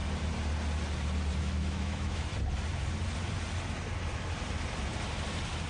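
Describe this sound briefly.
Car driving through deep floodwater, heard from inside the cabin.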